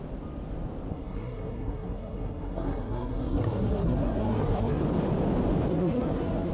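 Sea surf on the beach, a wash of waves that swells louder about halfway through as a wave breaks, with wind buffeting the microphone.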